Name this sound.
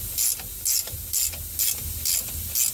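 ratchet wrench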